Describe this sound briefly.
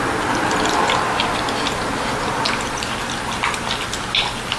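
A dog eating small pieces of food from a stainless steel bowl: faint, irregular chewing and licking with scattered small clicks throughout.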